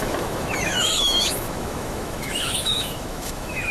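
Young black-and-white snub-nosed monkey giving three high-pitched, wavering cries, the separation calls of an infant left behind by its group.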